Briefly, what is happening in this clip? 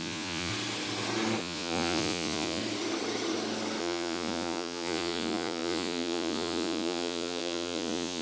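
Pressure washer running steadily: its motor and pump hum under the hiss of the high-pressure jet spraying house siding.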